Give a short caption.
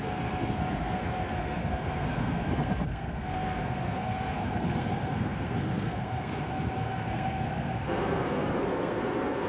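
Electric passenger train running along the track, heard from inside the carriage: a steady rumble and hiss with a faint whine that rises slowly in pitch.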